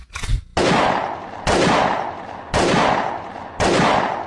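A few short crackles, then four loud, sharp bangs about a second apart, each dying away over most of a second.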